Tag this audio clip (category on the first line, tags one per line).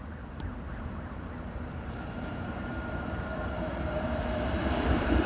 Soundscapes > Urban
city
tram
accelerating